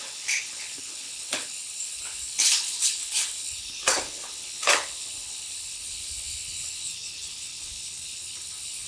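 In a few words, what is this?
knocks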